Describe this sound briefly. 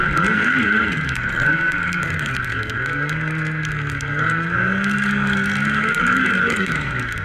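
2006 Yamaha Apex snowmobile's four-cylinder four-stroke engine revving up and down over and over as the throttle is worked.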